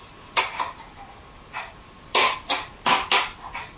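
A series of short, light clicks and taps as a plastic spoon is pressed against the snap contacts of a toy circuit-kit conductivity tester, the two loudest in the second half.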